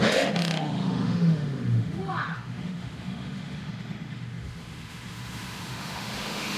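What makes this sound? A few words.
car engine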